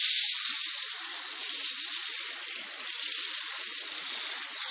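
A steady hiss, strongest in the treble.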